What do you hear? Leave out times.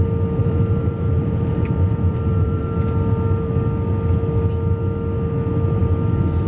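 Cabin noise inside an Airbus A320 on final approach with its flaps extended: a steady deep rumble of engines and airflow with several steady whining tones on top.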